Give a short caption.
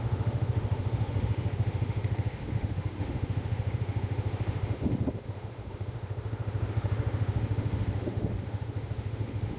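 Small stationary engine on a cart-mounted rice mill running steadily with a low hum.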